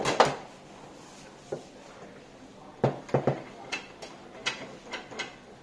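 Foosball play on a JX 125 table: sharp clacks of the ball being struck by the rod figures and knocking against the table. A loud flurry of three or four hits comes just after the start, then about eight knocks follow from about three seconds in.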